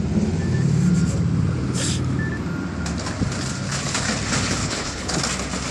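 Tracked excavator's diesel engine running and revving under load, with clattering and crunching of demolition debris starting about three seconds in.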